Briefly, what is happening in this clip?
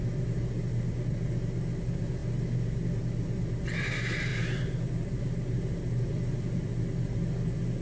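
A steady low drone that does not change in level, with a few brief, faint higher-pitched sounds scattered through it; no thunderclap or rolling thunder stands out.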